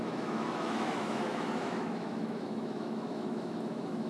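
Steady low hum of room background noise, with a broad swell of rushing noise starting about half a second in and fading by about two seconds in.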